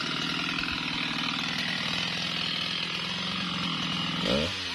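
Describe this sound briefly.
Husqvarna 395XP two-stroke chainsaw cutting a sengon log.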